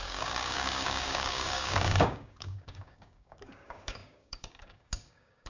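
A handheld cordless power driver runs steadily for about two and a half seconds, stopping about two seconds in, followed by scattered clicks and knocks of metal hardware being handled.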